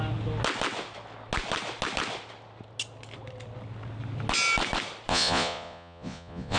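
Handgun shots fired in quick pairs and short strings, about a dozen cracks in all. After the strings around four and a half seconds in and near the end, a metallic ringing hangs on, like steel targets being hit.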